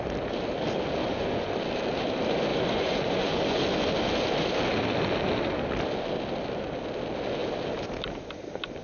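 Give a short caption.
Wind rushing over a helmet-mounted camera's microphone as a paraglider flies: a steady rush of noise.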